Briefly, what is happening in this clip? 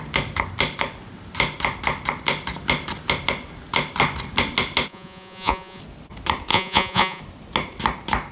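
Kitchen knife chopping ginger on a wooden cutting board.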